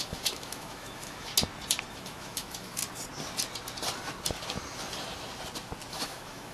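A Norfolk Terrier pawing at a bed and moving on a wooden floor: a run of light, irregular claw clicks and scratches against the wooden bed frame, floor and bedding.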